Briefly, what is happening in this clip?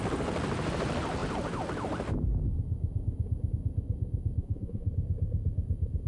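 Helicopter hovering close overhead: a loud, dense rotor and engine noise with a rapid, even rotor beat.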